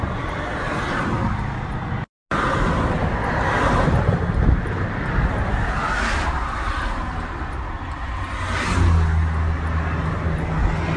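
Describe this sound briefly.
Freeway traffic rushing past close by.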